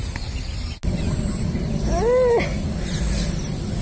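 A single short animal call, rising then falling in pitch over about half a second, about two seconds in, over a steady low outdoor background; the sound drops out briefly about a second in.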